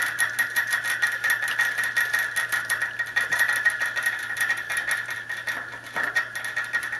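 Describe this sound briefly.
Rabbit drinking from the metal sipper tube of a cage water bottle: fast, steady clicking and rattling at the spout as it licks.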